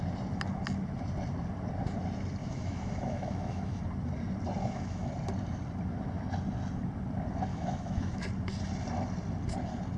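Steady low rumble with a light hiss, and a few small clicks near the start and again around eight and a half seconds in.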